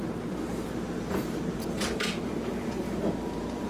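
A wooden galley cabinet door being unlatched and swung open: a few sharp clicks and knocks from its push-button latch and door, over a steady low hum.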